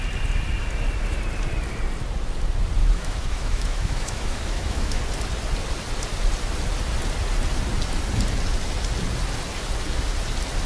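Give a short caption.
Steady heavy rain with a deep low rumble underneath.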